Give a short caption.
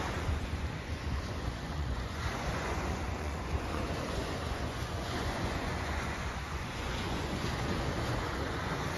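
Wind blowing over open river water, rumbling on the microphone.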